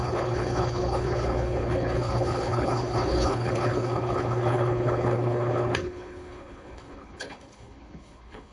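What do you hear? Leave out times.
Drill press motor running steadily, with an end mill cutting a hole in a phenolic carburetor spacer.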